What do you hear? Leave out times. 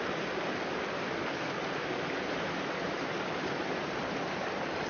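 Steady rushing of running water, unbroken and even throughout, with a few faint ticks.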